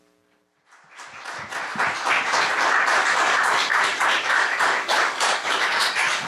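Audience applauding. The clapping sets in about a second in, builds quickly to full strength, then begins to thin out near the end.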